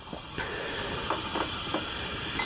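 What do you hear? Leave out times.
Carbonated ginger ale fizzing as it is poured from a can into a glass.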